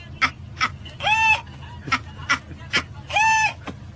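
A man laughing uncontrollably in a high, squeaky, rooster-like way: a run of short sharp yelps, two or three a second, broken by two long crowing cries, about a second in and again near the end.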